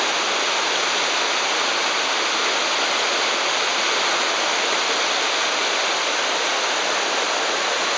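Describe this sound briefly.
Whitewater river rapids rushing, a steady unbroken wash of water noise.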